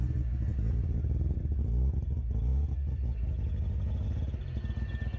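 Mazda rotary engines of a line of waiting cars idling together, a loud, deep, uneven pulsing.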